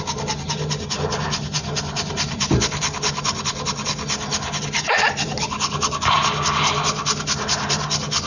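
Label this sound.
toothbrush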